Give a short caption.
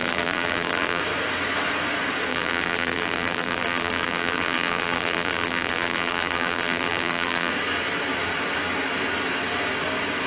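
Steady machine whir, like fan noise, with a faint high whine running through it.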